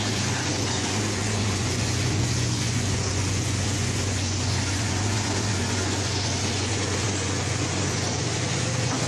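Vibrating table of a concrete tile-making machine running, shaking filled tile moulds to settle the wet concrete: a loud, steady low hum with an even rattle over it.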